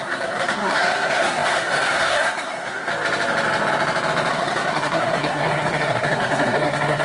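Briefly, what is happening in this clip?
Gilera DNA 50cc two-stroke moped engine through an aftermarket full-power exhaust, revved up and down with several throttle blips.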